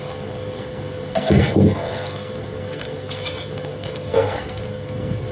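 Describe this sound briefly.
Steel tongs clicking and scraping in a nonstick frying pan as fried bread toasts are lifted out, over the faint sizzle of the remaining oil.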